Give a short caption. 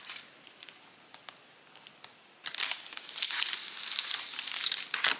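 A cardboard box being unpacked, its flaps and the plastic wrapping inside rustling and crinkling in four bursts.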